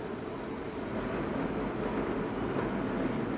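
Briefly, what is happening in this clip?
Eidan 05 series (N05) subway train heard from inside the car, running through the tunnel: continuous rumble of wheels on rail with a steady motor hum.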